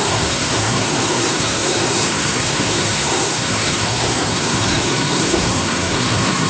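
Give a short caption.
Loud, steady running of a crew boat's main diesel engines, heard from inside the engine room while the boat is underway, with a constant low hum under a dense mechanical noise.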